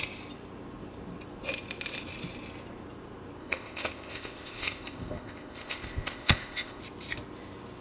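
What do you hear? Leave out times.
Fillet knife slicing a peacock bass on a wooden cutting board: scattered short scraping and clicking sounds as the blade works along the fish's body.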